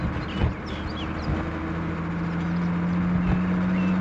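A Leyland bus's engine running with a steady drone as it drives along a dirt road, with short bird chirps over it.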